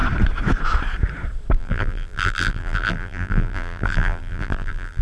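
Wind buffeting the microphone: a heavy, uneven low rumble with irregular sharp knocks.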